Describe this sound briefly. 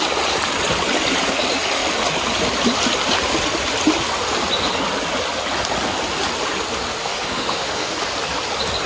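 Shallow rocky brook running and trickling over stones in a steady rush.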